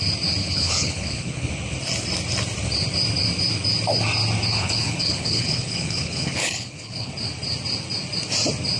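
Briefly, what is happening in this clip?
Crickets chirping in quick pulsed trains, over and over, with scattered sharp knocks and rustles.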